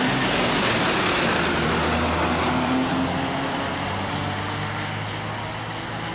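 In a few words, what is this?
fire engine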